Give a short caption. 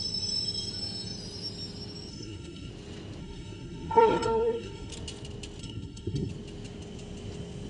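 Electric train running along the track.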